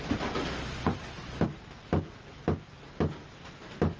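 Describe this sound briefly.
A steady hiss.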